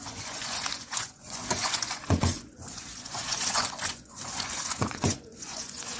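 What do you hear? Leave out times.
A hand squeezing and mixing soaked flattened rice (chira) with mashed ripe bananas in a stainless-steel bowl.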